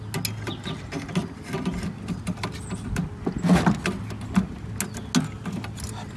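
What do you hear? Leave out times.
Irregular clicks and knocks of plastic parts as a headlight bulb and its igniter unit are handled and fitted back into a car's headlight housing, over a steady low hum.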